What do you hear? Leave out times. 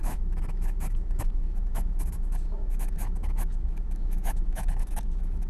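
Graphite pencil scratching across drawing paper in quick, irregular shading strokes, over a steady low hum.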